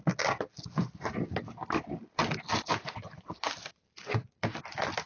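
A trading-card hobby box and its wrapped packs handled by hand: irregular crinkling, rustling and short tearing noises, with a few sharper clicks.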